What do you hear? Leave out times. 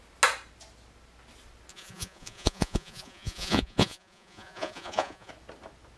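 Scattered knocks, clicks and clatter of household handling as a SodaStream bottle is readied and fitted into the machine.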